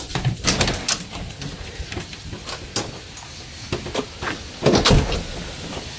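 A door being opened and handled, with clicks and knocks about half a second in and a loud thump about four and a half seconds in.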